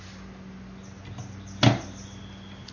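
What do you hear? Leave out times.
Sharp knocks and clicks as the parts of a Tonka toy cement mixer are handled and fitted together during reassembly.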